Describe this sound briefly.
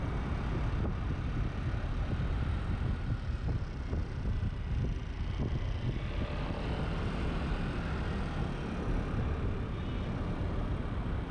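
Wind rushing over the microphone of a moving scooter, with the scooter's engine running underneath at a steady cruise.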